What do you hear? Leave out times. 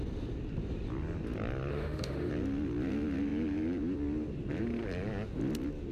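KTM 250F four-stroke single-cylinder motocross engine heard from on the bike, its revs rising and falling over and over as it accelerates, shifts and rolls off through the track.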